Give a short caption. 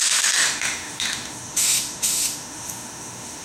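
Aerosol spray can of black paint sprayed over a stencil in quick hissing bursts.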